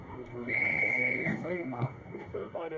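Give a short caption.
A referee's whistle.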